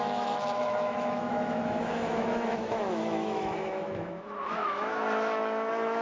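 Racing car engines running at high revs on the circuit. The note drops in pitch about two and a half seconds in, then after a brief lull a different engine note takes over and rises slightly.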